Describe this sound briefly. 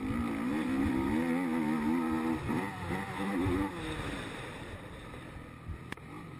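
Race quad's engine heard onboard, revving hard and easing off again and again as the quad accelerates and brakes around the track. A few sharp knocks stand out above it.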